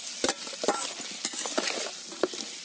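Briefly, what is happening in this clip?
Mutton pieces sizzling as they fry in a steel wok, with a flat metal spatula scraping and clacking against the pan as they are stirred.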